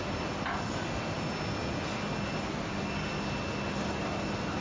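CNC mortising and tenoning machine running: a steady mechanical drone with a low hum, and one short sharp clack under a second in.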